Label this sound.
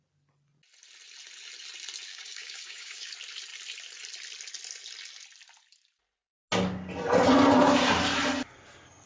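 toilet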